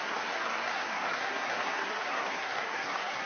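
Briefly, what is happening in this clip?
Football stadium crowd.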